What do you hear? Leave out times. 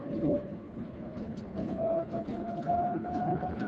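Electric tram heard from inside the car: the drive whine rises steadily in pitch as the tram gathers speed, over the rumble of the wheels on the rails, with small clicks and rattles.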